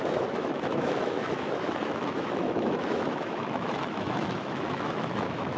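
Steady wind rushing over the microphone, mixed with small waves washing onto the beach.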